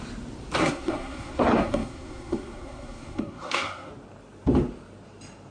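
A series of separate knocks and thuds as a thick textbook is handled and shut against a desktop; the loudest is a dull thud about one and a half seconds in.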